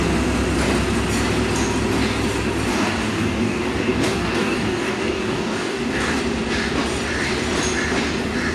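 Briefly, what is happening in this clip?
A Pakistan Railways diesel locomotive hauling a departing express past the platform, its engine humming deep and steady.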